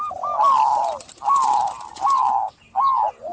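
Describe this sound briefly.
Zebra dove (perkutut) cooing.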